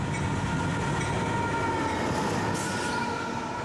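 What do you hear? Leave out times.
Two freight trains passing on adjacent tracks.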